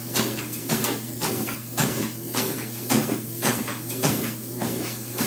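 Footsteps thudding on a running treadmill belt as a person walks backwards, about two steps a second, over the steady hum of the treadmill.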